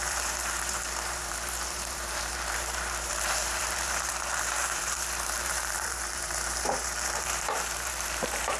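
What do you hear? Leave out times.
Boneless chicken thigh pieces sizzling in their own rendered fat in a frying pan, a steady hiss broken by a few light clicks of chopsticks against the pan.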